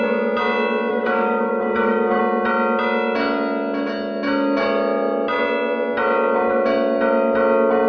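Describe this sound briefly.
Bronze church bells struck in quick succession by their clappers, played from a bellringer's keyboard in the belfry, a fast rhythmic ringing of several notes.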